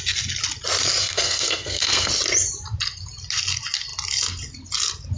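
Crisp fresh lettuce leaves torn and crinkled by hand, with a sharp snap about one and a half seconds in, followed by crunchy chewing of a mouthful wrapped in lettuce.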